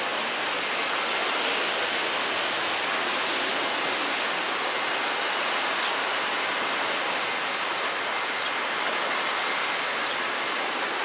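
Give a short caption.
Steady, even rushing noise of an airport cargo ramp, with no distinct engine tone.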